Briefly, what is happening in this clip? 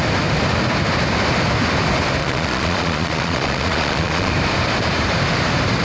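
Sea surf breaking and washing up a sandy beach in a steady rush, with wind rumbling on the microphone.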